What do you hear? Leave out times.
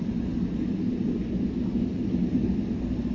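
Cave stream flowing through a low, water-filled crawlway: a constant deep rushing of water that goes on without a break.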